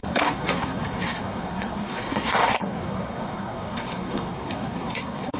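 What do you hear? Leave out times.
Scattered clicks and knocks of a plastic-framed cooling fan being handled and fitted onto an aluminium finned heatsink, with a screwdriver driving its mounting screws, over a low steady hum.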